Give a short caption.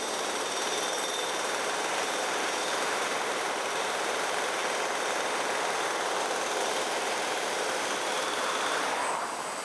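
Jackhammer running in long steady runs, a dense clatter with a high steady tone riding on it.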